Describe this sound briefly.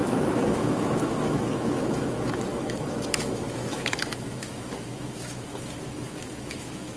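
Cat chewing and licking a boiled potato.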